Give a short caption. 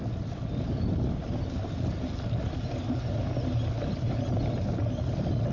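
Wind rushing over an action camera's microphone as a cyclocross bike rides over a wet, muddy dirt track, with tyre noise and light rattles from the bike.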